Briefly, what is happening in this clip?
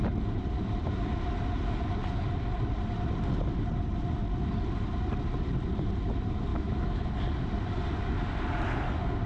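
Wind rushing over the microphone and tyre noise of a road bicycle ridden fast, a loud steady rumble with a thin steady whine running through it and a few brief clicks.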